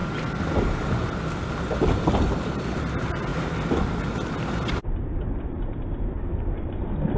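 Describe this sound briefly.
Wind and water noise on a bass boat's bow.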